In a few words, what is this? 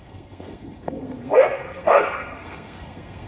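dog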